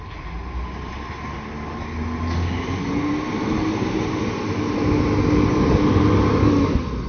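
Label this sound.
garbage truck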